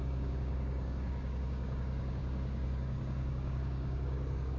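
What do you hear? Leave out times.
Fishing trawler's inboard diesel engine running steadily, a low drone that fills the deck.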